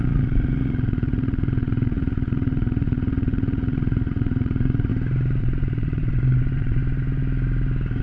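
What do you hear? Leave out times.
Enduro dirt bike engine idling steadily while the bike stands still.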